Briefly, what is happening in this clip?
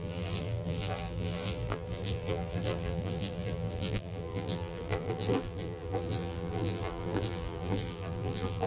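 Old Singer treadle sewing machine being pumped by foot and running, its mechanism giving a rapid, steady clicking clatter over a low hum.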